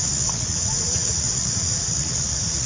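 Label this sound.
animal call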